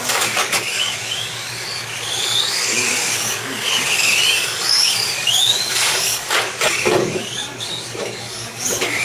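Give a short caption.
Radio-controlled on-road touring cars running laps on concrete: a high motor whine that rises and falls over and over as the throttle is worked, with a short knock now and then.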